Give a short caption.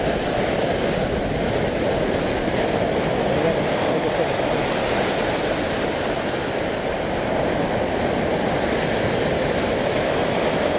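Sea surf breaking and washing up the beach: a steady rush of water.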